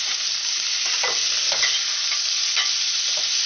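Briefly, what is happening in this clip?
Ackee and saltfish frying in a pot, a steady sizzle with small scrapes and clicks of stirring.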